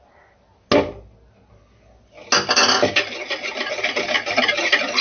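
A single sharp knock about a second in. Then, from about two and a half seconds, a wire whisk beats melted butter and oil in a plastic bowl, making a fast, steady scraping and clicking.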